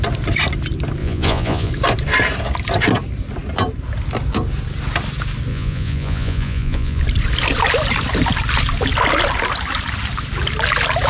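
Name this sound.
water splashing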